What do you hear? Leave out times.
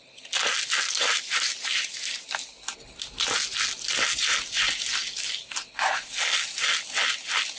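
Dried, starch-dusted soap pieces crunching and crackling as hands squeeze and crush them. The sound comes in bouts of rapid crisp crackles.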